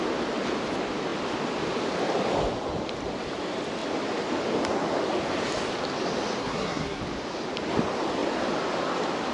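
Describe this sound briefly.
Fast-flowing river water rushing and swirling steadily close by.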